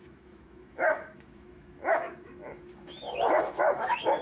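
A dog barking in short single barks, first about a second apart, then a quicker run of five or six barks from about three seconds in.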